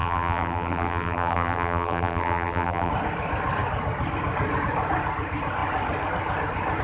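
Engine of a tow-behind drum concrete mixer running steadily, with a fast, even low throb.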